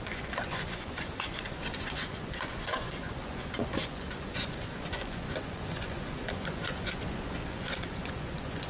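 Tin snips cutting through a thin white plastic wingtip adaptor: a run of irregular sharp clicks and snaps as the blades bite and close, loudest about two and a half seconds in.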